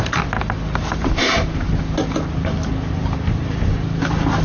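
Light clicks and taps, several close together in the first second and a few scattered later, with a short rustle about one and a half seconds in, over a faint steady low hum.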